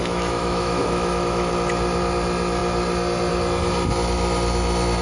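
2004 Carrier Comfort Series heat pump outdoor unit running in defrost mode, a steady hum of many tones. A single light tap comes about four seconds in.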